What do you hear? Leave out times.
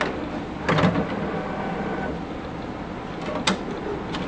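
Pioneer X-EM26 CD receiver's disc tray: a few faint clicks.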